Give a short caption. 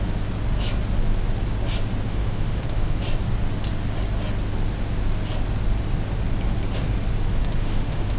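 Computer mouse clicking, many short sharp clicks at irregular intervals as points are picked on screen, over a steady low electrical hum.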